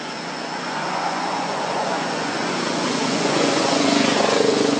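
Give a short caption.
Motor vehicle engine passing.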